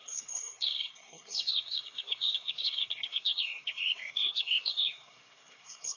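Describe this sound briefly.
European robin singing.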